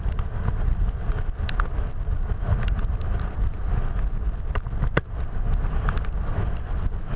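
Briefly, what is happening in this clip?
Wind rumbling on the camera microphone while riding a road bike, with the hiss of tyres on wet pavement and scattered sharp clicks.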